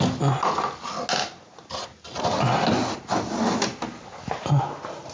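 Uneven knocks, scrapes and rubbing of hard objects being handled at close range, with a scatter of sharp clacks.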